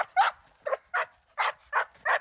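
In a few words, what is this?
dog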